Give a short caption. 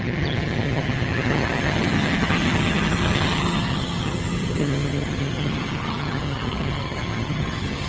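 Road traffic passing close by: car engines and tyre noise swell and fade.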